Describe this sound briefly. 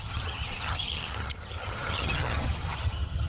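Small birds chirping on and off over a low rumble of wind on the microphone.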